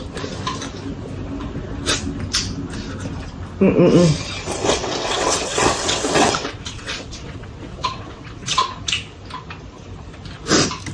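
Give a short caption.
Close-up eating sounds of two people having spicy ramen and seafood.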